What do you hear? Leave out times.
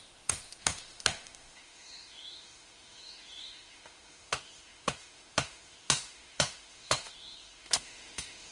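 Machete blade chopping into a green bamboo culm.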